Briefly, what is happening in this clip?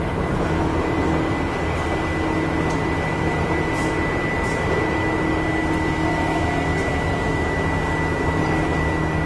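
Running noise inside a Tobu 9000-series chopper-controlled electric motor car: the traction motors whine steadily, with the whine rising slowly in pitch as the train gathers speed. Wheels on rail make a steady rumble, with a few brief clicks.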